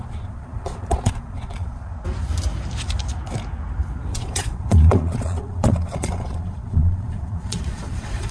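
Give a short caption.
Small metal parts clinking and knocking as a bolt is pushed through an axle mount and a washer and nut are fitted by hand.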